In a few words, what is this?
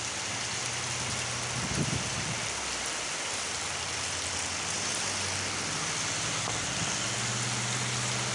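rain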